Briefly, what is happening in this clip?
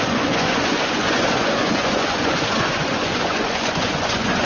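Many large fish thrashing and leaping at the water's surface inside an encircling fishing net: a dense, steady mass of splashes.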